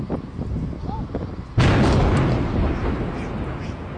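Demolition explosive charges at the base of a tall concrete tower: a few light pops, then about two seconds in a sudden loud blast that trails off into a long fading rumble as the tower starts to topple.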